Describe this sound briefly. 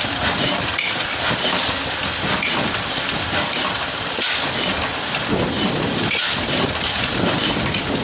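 1908 Hornsby-Akroyd 12 hp single-cylinder hot-bulb oil engine running.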